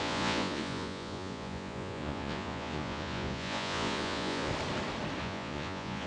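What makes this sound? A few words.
surf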